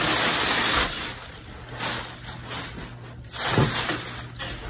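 A plastic shopping bag crinkling and rustling as handfuls of fibre pillow stuffing are pulled out and pushed into a pillowcase. Loudest in the first second, with shorter rustles about two and about four seconds in.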